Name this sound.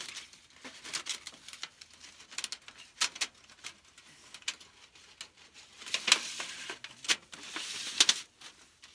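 stovepipe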